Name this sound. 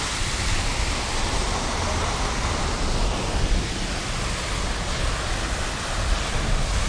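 wind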